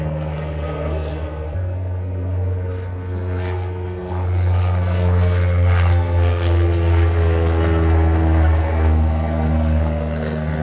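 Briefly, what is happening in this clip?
Single-engine Cessna light plane passing low overhead, its piston engine and propeller making a steady low drone.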